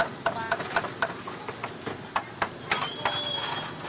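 Cleaver chopping grilled pork on a round wooden chopping block: a quick run of sharp chops, several a second, thinning to scattered strokes after about a second and a half.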